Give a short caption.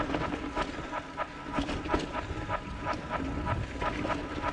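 Mountain bike riding fast down a dirt singletrack: tyres running over dirt and the bike rattling and clicking over bumps, with a steady buzzing whine underneath.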